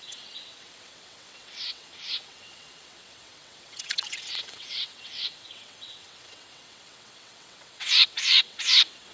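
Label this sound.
birds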